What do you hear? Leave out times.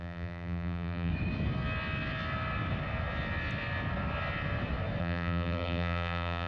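Airbus A320 jet engines spooling up on the runway. A low jet rumble swells gradually.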